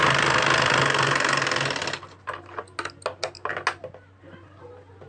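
Singer sewing machine running steadily as it stitches a seam, stopping abruptly about one and a half seconds in, followed by a run of light clicks and rustles.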